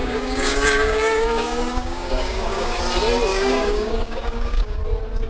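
A 2024 Formula 1 car's turbocharged V6 hybrid engine running on track at speed, its note wavering, with a short rise and fall about three seconds in.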